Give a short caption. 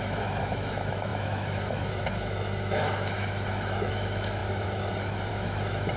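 Steady low electrical hum and hiss, with a few faint, short knocks scattered through it.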